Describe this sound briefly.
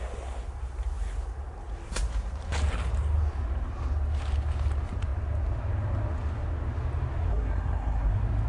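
Low, steady rumble of wind on the microphone outdoors.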